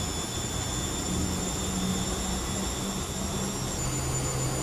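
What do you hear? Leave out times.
Washing machine running in the background.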